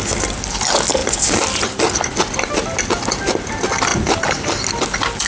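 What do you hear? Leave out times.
Close-miked biting and chewing of a crispy fried-chicken burger.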